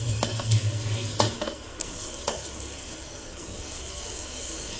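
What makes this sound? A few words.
frying food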